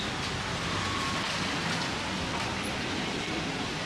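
Steady street traffic noise, with a few short sharp clicks or taps around the middle.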